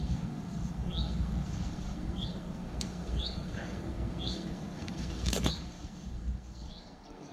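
A small bird repeating a short rising call about once a second, seven times. Two sharp snaps, the second louder, as willowherb stems are cut with a penknife, over low rustling of the plants being handled.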